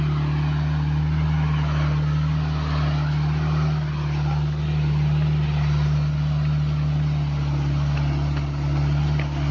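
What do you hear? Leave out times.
Off-road jeep's engine pulling steadily as it climbs a muddy slope.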